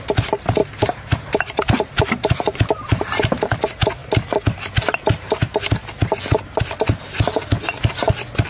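Wooden pestle pounding sliced lemongrass and garlic in a stone mortar: a fast, even run of thuds, several strokes a second.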